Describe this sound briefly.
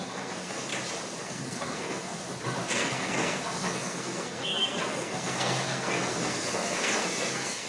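Black borewell pipe being fed off a truck-mounted reel and lowered down the bore.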